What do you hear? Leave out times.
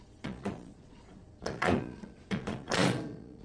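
Door of a Gorenje MO20E1B microwave oven being opened with its push button and shut again, over and over: about ten sharp latch clacks, each with a brief ringing of the cabinet.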